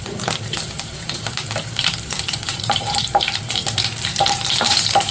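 Panch phoron seeds and chillies sizzling and crackling in hot mustard oil in a kadai: a steady hiss with many sharp pops, denser and a little louder in the second half. This is the tempering (tadka) stage, the seeds crackling in oil hot enough to temper them. A wooden spatula stirs through the oil in the second half, scraping the pan briefly a few times.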